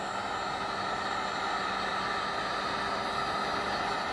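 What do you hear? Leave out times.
Heat gun blowing steadily with a whining fan tone, heating a dented aluminum car door panel so the shallow area releases.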